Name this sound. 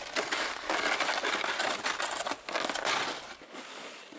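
snow crunching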